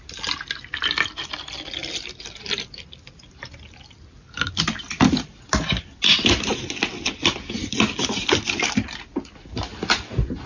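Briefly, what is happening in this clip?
A plastic bottle of liquid handled on a table: scattered clicks and knocks.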